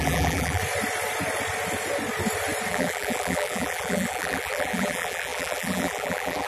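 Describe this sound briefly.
Tractor engine running steadily under load, driving a trailer-mounted clay mixer whose auger is pushing wet clay out of its nozzle.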